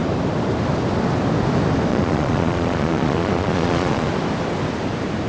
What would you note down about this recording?
This is a recording of Chaihuín beach. I used Sennheiser MS microphones (MKH8050 MKH30) and a Sound Devices 633.